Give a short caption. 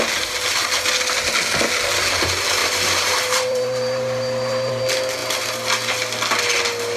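Bissell PowerForce upright vacuum cleaner running over a rug, its brushroll crunching and rattling as it sucks up glitter, sequins, confetti and grit.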